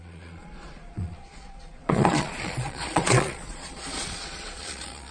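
A few short knocks and some rubbing as hard objects are handled, over a steady low hum.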